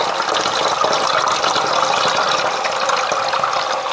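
Water solution poured from a litre jar into a 2-litre plastic bottle, a steady filling sound.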